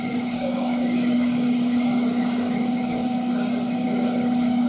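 Hydropower turbine test rig running: a steady machine hum from its pumps and turbine, over the rush of water pouring through the storage tank. It grows slightly louder near the end.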